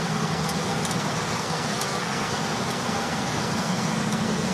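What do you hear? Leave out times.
John Deere S670i combine harvester running steadily: a constant engine hum under a wash of machine noise.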